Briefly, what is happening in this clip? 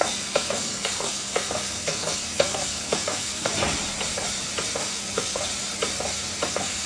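Stevens Model Dockyard brass model horizontal engine running steadily: a continuous hiss with regular quick clicks from the cylinder and valve gear as the flywheel turns.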